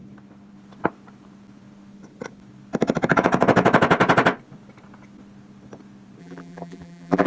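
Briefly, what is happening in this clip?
A twisted-wire brush spun against a Beretta M1935's carbon-steel pistol frame, scrubbing it clean.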